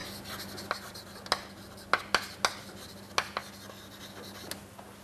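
Chalk writing on a chalkboard: a string of irregular sharp taps and short scratches as words are chalked onto the board.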